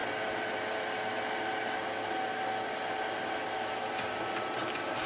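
Firepower FP-200 MIG welder switched on and idling, its cooling fan running as a steady airy noise with a faint hum. Three light clicks come in quick succession about four seconds in.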